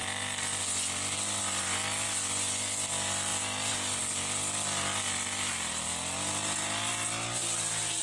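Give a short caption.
Chinese-made Honda-copy four-stroke backpack brush cutter running under load while cutting grass, its engine pitch rising and falling over and over as the cutting head swings through the grass.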